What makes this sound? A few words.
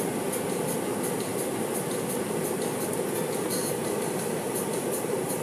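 machinery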